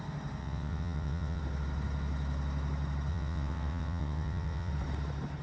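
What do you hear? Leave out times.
Caterpillar diesel engine of a 1986 Ford LTL 9000 truck pulling on the road, heard from inside the cab as a steady low drone.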